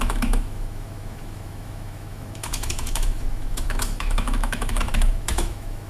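Computer keyboard typing in short bursts of key clicks, with a pause of about two seconds near the start, over a low steady hum.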